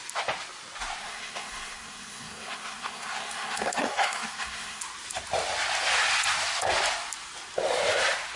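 Footsteps and rustling of clothes and handling on a hard floor, with a sharp knock about three and a half seconds in as a pair of hiking shoes is dropped to the floor.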